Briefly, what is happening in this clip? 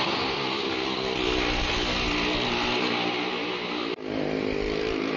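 Motorcycle engine running hard as the bike circles the vertical wooden wall of a well-of-death drum. The engine note rises and falls continuously as it goes round.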